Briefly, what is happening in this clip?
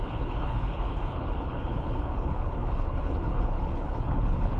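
Steady road noise of a car at highway speed, heard from inside the cabin: tyre and engine rumble, heaviest at the low end, with a few faint ticks.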